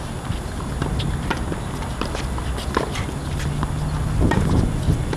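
Tennis balls being hit by rackets and bouncing on a hard court, a series of sharp pops a second or so apart, the loudest about four seconds in, over a steady low rumble.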